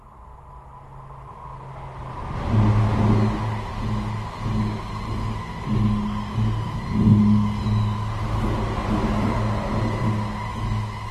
Un étroit tunnel voûté qui sert de passage piéton sous la voie ferrée, recherche de la résonance en chantant, passage d'un train.
Auvergne-Rhône-Alpes, France métropolitaine, France, 27 August 2022